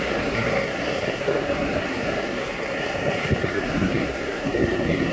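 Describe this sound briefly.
Tank wagons of a freight train rolling away along the track: a faint, steady rumble that slowly fades.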